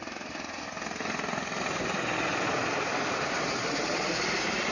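Single-rotor helicopter flying low overhead, its rotor chopping in a rapid, steady beat that grows louder about two seconds in.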